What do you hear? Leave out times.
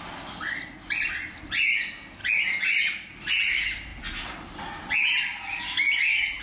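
Cockatiels squawking: short calls, repeated in quick runs with a few brief gaps.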